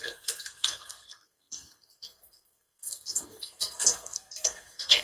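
Corn tortilla tacos frying in hot vegetable oil: irregular crackling and popping of the oil, sparse for a second or so in the middle, then thick again.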